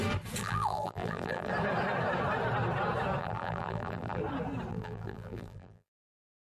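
People chuckling and laughing over busy room noise, which cuts off to dead silence about six seconds in.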